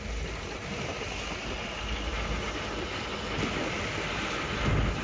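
Boat engine running steadily under way, with water rushing past the hull. Wind buffets the microphone with a couple of low gusts near the end.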